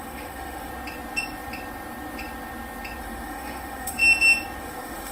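PCT200i CT analyzer beeping twice in quick succession near the end, signalling that the automatic test is complete. Under it run a faint steady hum and soft ticking about one and a half times a second.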